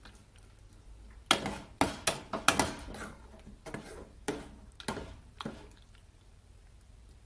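A metal ladle clinking against the side of an aluminium pot while scooping egg and onion in broth: a quick run of sharp clicks about a second in, then a few single clicks.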